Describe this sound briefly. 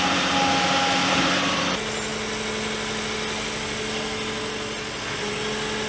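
Diesel engine and hydraulics of a Doosan DX235LCR-7 crawler excavator running steadily while it works.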